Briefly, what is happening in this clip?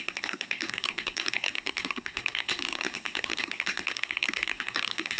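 Fast, continuous typing on a Keychron Q1 mechanical keyboard with lubed Gateron Phantom Red linear switches on a polycarbonate plate, tape-modded and PE-foamed: a dense run of key strikes that stops briefly a few times.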